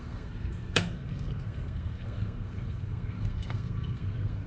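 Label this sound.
pot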